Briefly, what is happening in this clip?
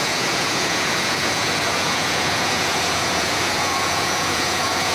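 Sawmill machinery running with a steady, even mechanical noise and a faint low hum underneath.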